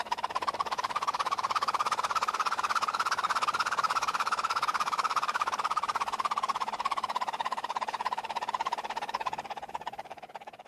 elastic wind wave. thanks Milos!